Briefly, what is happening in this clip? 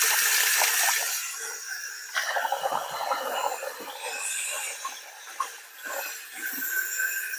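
Tap water running into a sink and splashing as a face is wetted before a shave.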